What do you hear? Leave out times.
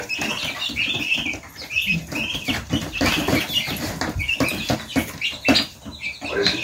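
Young chicks peeping over and over in short, high chirps, mixed with many light taps and clicks on the plywood floor.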